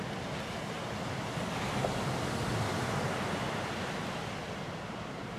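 Ocean surf breaking and washing toward the shore, a steady rush of white water.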